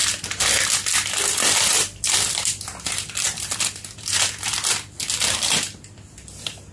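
Polythene wrapping of a detox foot patch crinkling and rustling as it is opened by hand, in irregular crackles that die away about five and a half seconds in.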